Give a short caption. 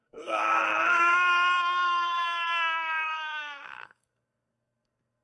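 A single long, held scream of "Aaaahhh!", acted out in a man's voice as a villain's death cry.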